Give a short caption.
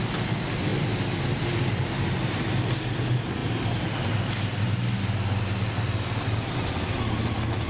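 Motorcycle engine running steadily at low speed, with wind and tyre noise on a dirt surface, echoing inside a narrow rock tunnel.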